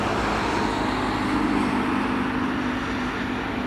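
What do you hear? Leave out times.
Jet airliner's engines as it passes, a steady rush of noise with a droning tone that slowly shifts in pitch.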